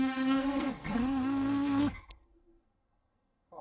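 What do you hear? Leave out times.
Motors and propellers of an 8-inch FPV quadcopter (2806.5 1700kv motors, 8-inch three-blade props) humming with a fluttering, wavering pitch.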